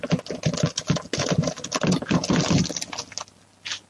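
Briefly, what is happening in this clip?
Cooked potato chunks sliding out of a bowl and plopping into a pot of thick cheese soup.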